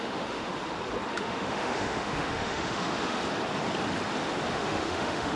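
Sea surf washing steadily against a rocky shore, a constant rushing noise with no break.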